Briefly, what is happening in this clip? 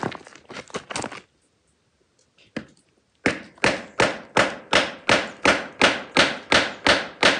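Ceramic knife blade worked into hard wood: a few faint scrapes.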